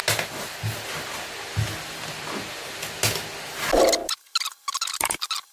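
Paper being handled and slid on a wooden tabletop: soft rustles and light taps. About four seconds in comes a single loud thump, the loudest sound here. A few short sharp clicks follow near the end.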